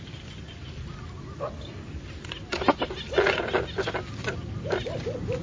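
Pigeon's wings flapping in a burst about three seconds in, among sharp knocks and rustling as the bird is handled at a plastic bottle trap. Near the end a run of short, arching calls begins, about three a second.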